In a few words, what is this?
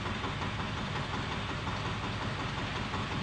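diesel engine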